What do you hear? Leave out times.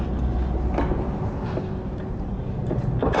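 Hand work on the top end of a two-stroke dirt bike engine: irregular metallic clicks, clinks and knocks of tools and engine parts being handled and pulled loose.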